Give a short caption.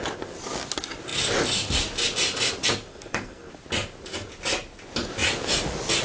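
Wooden cupboard with a glass door being handled.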